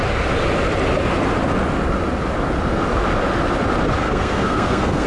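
Wind rushing over the camera microphone while riding a bicycle, a steady low rushing noise with no separate events.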